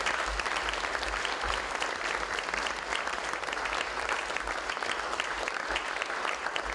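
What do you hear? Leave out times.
Audience applauding: dense, steady clapping from a large seated crowd that starts abruptly and keeps up at an even level throughout.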